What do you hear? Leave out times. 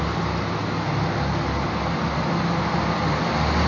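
SNCF X 73500 diesel railcars pulling out of the station and passing close by, their diesel engines running under load throughout.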